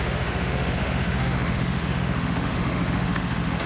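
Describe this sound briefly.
Kawasaki Ninja 250R's parallel-twin engine idling steadily through an r's gear WYVERN aftermarket slip-on muffler, another motorcycle idling close by.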